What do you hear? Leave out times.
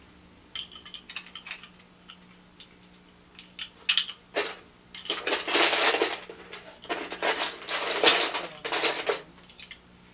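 Plastic Lego pieces clicking and clattering as they are handled.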